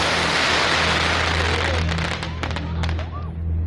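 Castillo fireworks towers crackling densely as they shower sparks. The crackle thins out after about two seconds, leaving a few scattered sharp pops.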